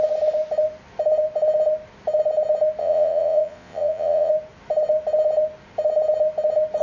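Morse code (CW) tone keyed at a steady pitch, sending runs of short dits in letter and word groups with brief gaps between them. The sending is mostly all-dit characters, a copy-practice exercise.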